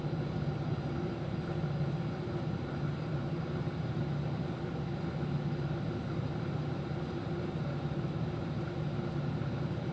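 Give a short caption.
A steady machine hum, a low drone with several steady higher tones, unchanging throughout.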